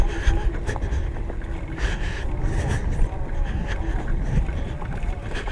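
Freego DK200 electric bike riding over rough, muddy dirt: wind rushing on the microphone and a steady rumble from the tyres, with the bike knocking and rattling over bumps a few times.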